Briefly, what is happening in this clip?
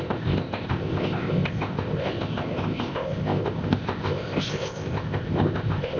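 Container freight wagons rolling past close by at speed: a steady rumble and clatter of steel wheels over the rail joints.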